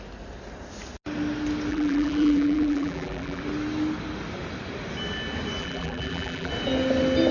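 Regional express train pulling into the platform: a steady rumble of the train with high whining tones that come and go, several at once in the second half. The sound cuts out for an instant about a second in.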